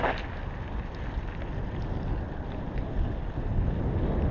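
Wind buffeting a helmet-mounted camera's microphone while riding a mountain bike, over a steady low rumble of tyres rolling on a gravel path.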